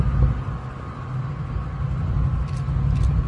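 Norfolk Southern diesel locomotives moving away with a steady low engine rumble.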